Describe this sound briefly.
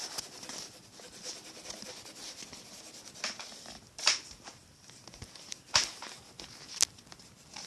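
Pencil scratching on paper in repeated strokes, heard close up, with many sharp taps and knocks scattered through.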